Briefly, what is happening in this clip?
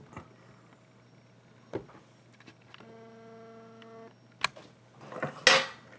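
A sub-ohm rebuildable dripping atomizer with a 0.19-ohm coil and loose cotton being fired and drawn on: e-liquid crackling and sizzling on the hot coil as air rushes through the open air holes.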